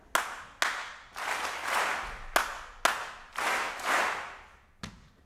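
Call-and-response hand clapping: a single performer's sharp claps, two at a time, each answered by a theatre audience clapping back as a blurred burst of many hands. One more single clap comes near the end.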